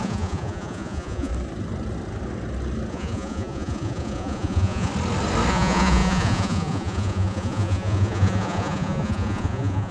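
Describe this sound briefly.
Road traffic.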